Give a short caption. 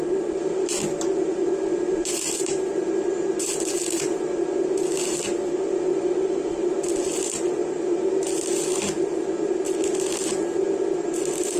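Stick (arc) welding.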